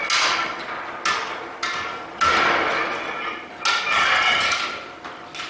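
A series of metal clanks and taps on a Bearhawk's welded steel-tube fuselage frame, each leaving a short ringing tone, the loudest about two and a half seconds in.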